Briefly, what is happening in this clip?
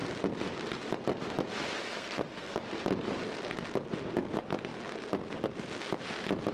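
Fireworks display in a dense barrage.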